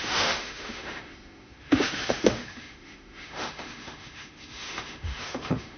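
Granular dry cure mix poured from a bowl onto a pork belly in a plastic tub with a brief soft hiss, then a gloved hand rubbing it into the meat: faint gritty rustling with a few light knocks about two seconds in.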